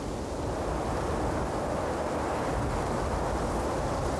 Spremberg, Germany - Wind through a young conifer tree
Small conifers have taken root around the edge of the mine precipice
24 August 2012, 14:14